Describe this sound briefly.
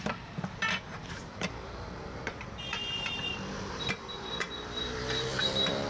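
Steel tyre levers clinking, knocking and scraping against the steel rim of a 9.00-16 tyre as the bead is pried off, with a few brief ringing metal tones.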